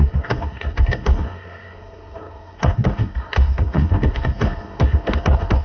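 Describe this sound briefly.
Typing on a computer keyboard: quick runs of key clicks.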